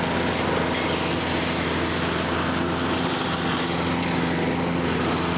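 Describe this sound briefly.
A John Deere riding lawn tractor's engine running steadily while it mows grass, its blades turning under the deck.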